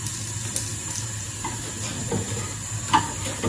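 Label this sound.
frying pan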